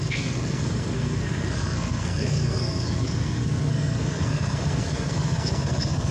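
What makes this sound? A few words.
vehicle engine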